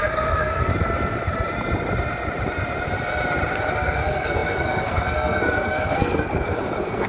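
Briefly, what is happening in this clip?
Electric mountainboard's motors whining as it rides.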